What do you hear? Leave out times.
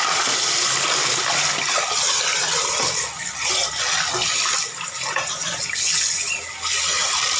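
Dishes being washed at a stainless steel kitchen sink: scattered clinks and knocks of plates and bowls.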